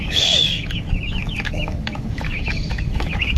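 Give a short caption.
A flock of young chicks peeping continuously, many short high chirps overlapping.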